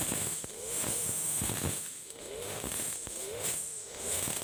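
Backpack brush cutter with nylon trimmer line, its engine revving up and down about once a second as the spinning line cuts grass and brush, with sharp ticks as the line strikes stems.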